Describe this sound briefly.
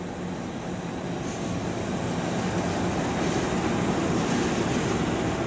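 CC 206 diesel-electric locomotive running light at shunting speed past close by: a steady engine drone with the rumble of wheels on rail.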